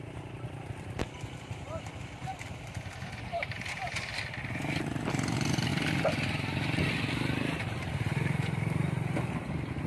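Small motorcycle engine running steadily, louder for a few seconds past the middle. There is one sharp click about a second in.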